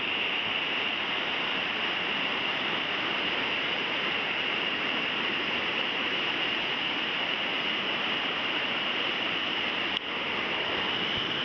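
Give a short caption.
High, brown river water pouring over a weir in spate and churning in the stopper below: a steady, loud rush of water.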